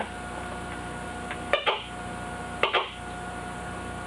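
A Syncrometer's loudspeaker giving three short pops, about a second apart, as the probe touches the test plate, over a faint steady hum. The pops mean current is flowing through the circuit, so the unit is working.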